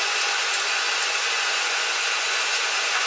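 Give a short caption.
A steady, even hiss of a blower running.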